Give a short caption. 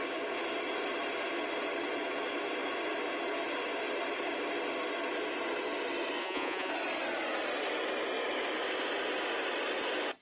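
Steady FM receiver hiss from a 2-metre FM transceiver tuned to the ISS downlink on 145.800 MHz, the noise of an open receiver with no station after the space station has signed off.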